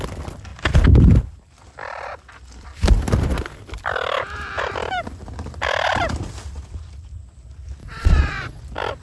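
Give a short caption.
Parakeets calling at a tree-hole nest: a series of short pitched squawks that bend up and down. Loud brief flutters or thumps come between them.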